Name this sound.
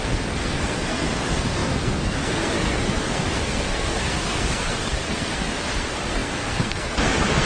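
ocean surf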